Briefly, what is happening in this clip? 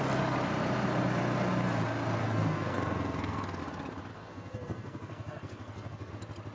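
Off-road side-by-side's engine running under throttle as it drives along a sand trail, with a haze of wind and tyre noise.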